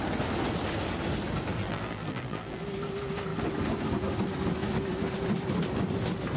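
Steam locomotive hauling a goods train, its wheels clattering over the rail joints. A steady tone is held from about two and a half seconds in to about seven.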